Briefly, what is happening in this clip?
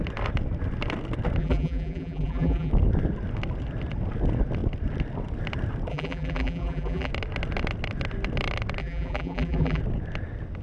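Wind buffeting the microphone of a cyclocross rider's camera, mixed with knocks and rattles from the bike jolting over rough grass and mud.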